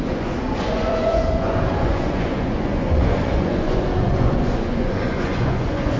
Technical University, Pater noster
paternostyer in the ground floor of the Faculty of Electro/engineering.